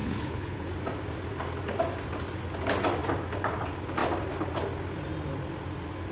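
A series of sharp clicks and knocks as the plastic fairing and fittings of a KTM RC 390 are worked on by hand during stripping, mostly in the middle of the stretch, over a steady low hum.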